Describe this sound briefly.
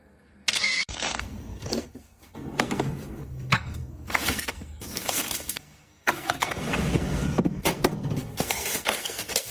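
Household handling sounds.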